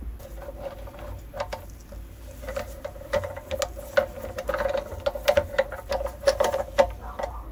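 The rusty crank handle and nut of a 1920s coffee grinder being worked on its spindle: a thin, steady metal squeak with a quick run of small clicks and scrapes, stopping about six and a half seconds in.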